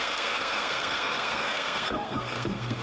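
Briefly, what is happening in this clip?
Heavy rain on a car in a thunderstorm.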